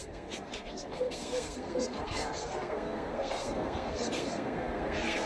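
Minelab Equinox 800 metal detector giving three short beeps of one pitch close together about one and a half seconds in, as its coil is swept over a dug target hole. Scattered clicks and a background rush that grows louder run beneath.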